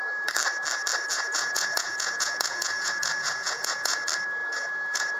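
MIG welder arc starting about half a second in and running a continuous bead on a steel patch panel: a rapid, dense crackle, with a steady high whine underneath.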